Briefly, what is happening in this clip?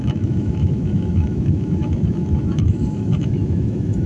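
Steady low rumble of a jet airliner's engines and airflow heard inside the passenger cabin during the climb after takeoff, with a faint steady hum above it.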